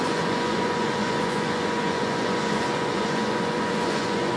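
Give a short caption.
A machine running steadily with a constant whine over a noisy hiss.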